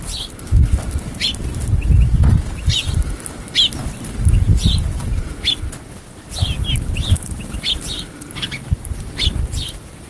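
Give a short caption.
Small songbirds chirping, many short high calls scattered throughout, with repeated low fluttering wingbeats of birds landing and taking off.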